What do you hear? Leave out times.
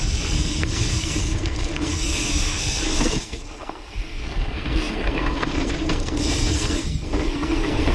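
Onboard riding noise of a mountain bike on a dry, dusty forest singletrack: tyres rolling over loose dirt and the bike rattling, with a steady hum.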